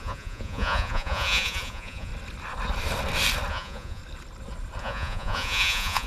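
Kayak paddle strokes: the double-bladed paddle dipping and pulling through the water, splashing and dripping on alternate sides about every two seconds. A steady low rumble of wind on the microphone runs underneath.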